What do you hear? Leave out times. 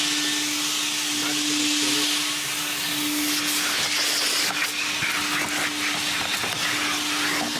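Car-wash vacuum running loud and steady, a constant hum under the rush of suction air.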